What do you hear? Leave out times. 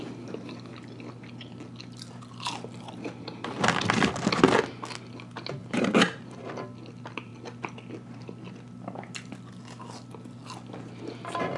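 Close-miked chewing and crunching of fried food, mostly crinkle-cut french fries, in short crunchy bites with quieter chewing between.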